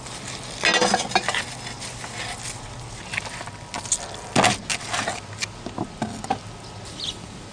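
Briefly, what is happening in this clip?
Cooking-prep handling sounds.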